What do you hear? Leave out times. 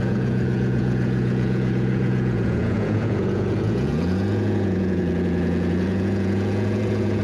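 Twin-turbocharged Corvette ZR1 LS9 V8 at a drag strip.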